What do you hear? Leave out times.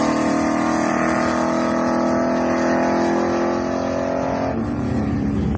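Plymouth Barracuda drag car's engine at full throttle, launching and running down a drag strip.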